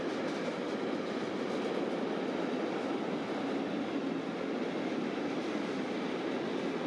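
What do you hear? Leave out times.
Container wagons of a long intermodal freight train rolling past on an electrified main line: a steady, loud noise of steel wheels running over the rails, unbroken throughout.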